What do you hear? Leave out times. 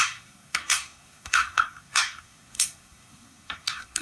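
Irregular sharp clicks and snaps of hard plastic parts being handled and pressed together, about twenty in all, with a faint steady hum underneath.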